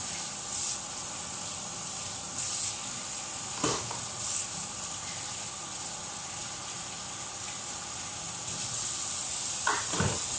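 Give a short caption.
Kitchen tap running steadily into a sink, with a few clinks of dishes being handled.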